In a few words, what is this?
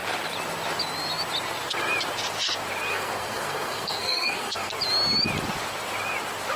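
bird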